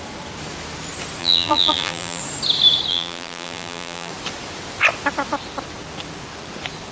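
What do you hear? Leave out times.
Hens clucking.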